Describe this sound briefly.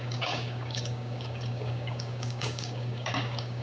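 Cooked mud crab being broken apart by hand and eaten: irregular sharp cracks and snaps of shell, about a dozen.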